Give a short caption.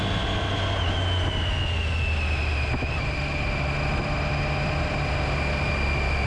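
2017 Triumph Tiger XCx's three-cylinder engine running under way, with wind and tyre noise.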